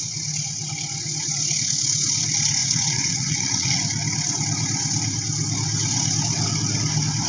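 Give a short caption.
GE CC 206 diesel-electric locomotive hauling a container freight train approaches and passes close by.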